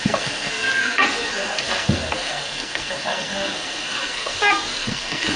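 Meat frying with spices in a wok, sizzling steadily while a spatula stirs it, with several scrapes and knocks of the spatula against the pan. The meat is being kosha-fried in masala, the first stage of a biryani.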